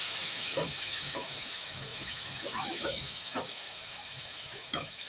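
Chopped tomatoes sizzling in hot oil with fried onions in a large metal wok, with a metal spatula scraping and knocking against the pan a few times as they are stirred. The sizzle gradually quietens.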